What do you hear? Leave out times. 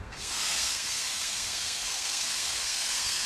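Narrow-gauge steam locomotive sounds one short whistle blast that rises slightly in pitch as it ends.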